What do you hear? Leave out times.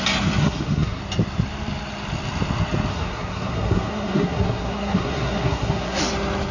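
John Deere 7930 tractor's six-cylinder diesel engine pulling hard as it drags a subsoiler through dry ground, with a steady engine note.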